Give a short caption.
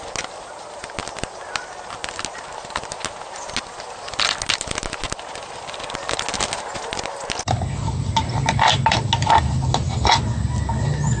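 Small screwdriver working the screws out of a desktop hard drive's metal cover: irregular clicks, light metal taps and scrapes as the drive is turned and handled.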